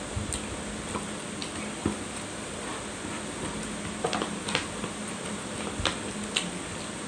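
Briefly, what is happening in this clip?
Someone eating rice by hand: irregular soft clicks and smacks from chewing and from fingers working the rice on a paper wrapper, over a faint steady hum.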